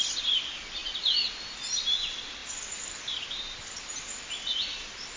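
Small birds chirping and singing, a busy run of quick high chirps, trills and short whistles, one after another over a faint outdoor hiss.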